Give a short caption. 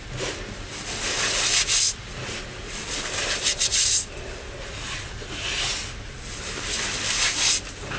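Hands rubbing, scooping and crumbling crunchy yellow Nexo powder, letting it sift through the fingers.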